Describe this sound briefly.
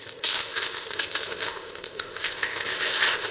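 Plastic wrapper of an Oreo biscuit packet crinkling and tearing as it is torn open by hand, a dense run of sharp crackles.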